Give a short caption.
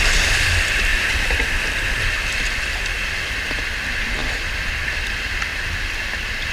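Creek whitewater rushing steadily around a kayak running a slide, heard close, over a low rumble on the microphone.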